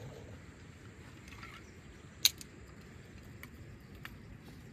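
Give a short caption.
Scattered clinks, clicks and scrapes of hands and a spoon working in clay bowls of marinade and spice paste.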